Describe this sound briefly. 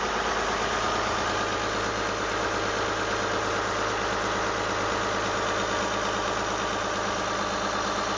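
Volvo Penta KAD42A six-cylinder marine diesel running steadily at idle, heard close up in the open engine compartment.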